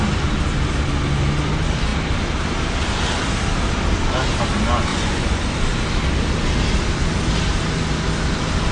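Steady low road and engine rumble heard inside a moving car's cabin, with tyre hiss from the wet road, and a faint voice now and then.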